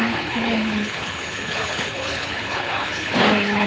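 Background chatter of a busy market crowd. Nearby voices are heard briefly near the start and again near the end, over a steady hum of crowd noise.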